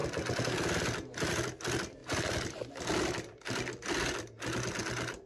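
Consew single-needle industrial sewing machine stitching through layers of upholstery fabric in short runs, stopping and starting about half a dozen times, its needle strokes in a quick, even rhythm. The machine is freshly repaired with a new needle and adjustments.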